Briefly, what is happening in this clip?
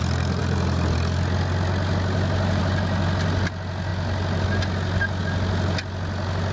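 Crawler bulldozer's engine running steadily at a low, even note.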